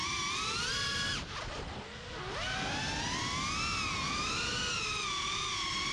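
FPV drone's motors and propellers whining in flight, the pitch rising and falling with the throttle. About a second in, the whine drops away, then climbs back up over the next second. A steady rushing noise runs underneath.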